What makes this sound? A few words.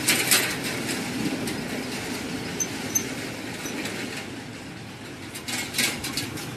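engine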